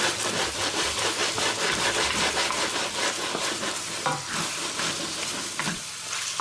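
Beef strips sizzling in a hot wok while a wooden spatula stirs them, with quick repeated scraping strokes against the pan over a steady sizzle.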